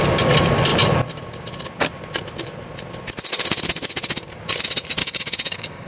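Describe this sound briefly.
Light metal clinks as a steel measuring bar and its bolts are set on a Dana 30 differential housing.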